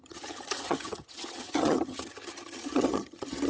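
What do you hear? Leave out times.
Plastic food bags crinkling and rustling as a hand rummages through a cooler, swelling louder several times.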